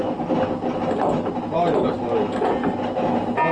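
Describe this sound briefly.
Wooden support beams being shifted by hand.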